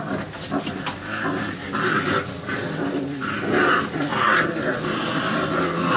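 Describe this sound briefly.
A litter of five-week-old bandog puppies growling at play as they tussle around a person's hand, a busy stream of short overlapping calls with scarcely a pause.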